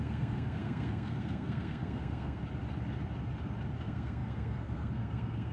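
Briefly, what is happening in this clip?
Pakistan Railways passenger train hauled by an RGE20 diesel locomotive pulling slowly out of the station: a steady diesel engine drone under the rumble of the power van and coaches rolling past on the rails.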